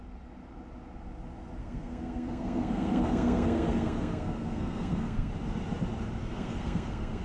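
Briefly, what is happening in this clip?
EF64 electric locomotive hauling a freight train of hopper wagons approaching and passing close by.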